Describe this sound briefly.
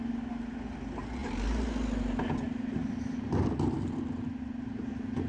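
Dennis Elite 6 refuse truck running at a steady hum with its Terberg OmniDeK bin lift at work. Sharp metal clanks at intervals come as wheelie bins are hooked on, raised and tipped into the Olympus body.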